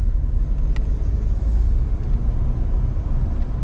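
Steady low engine and road rumble inside the cabin of a Tata Nexon automatic petrol, pulling at about 40 km/h while the gearbox still holds second gear.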